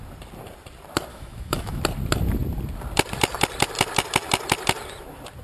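Paintball marker firing: a few single shots, then a rapid string of about six shots a second lasting nearly two seconds, and a short burst of three near the end.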